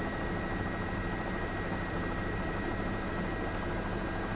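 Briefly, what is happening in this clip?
News helicopter's engine and rotor noise heard from inside the cabin: a steady drone with a few steady low tones, unchanging throughout.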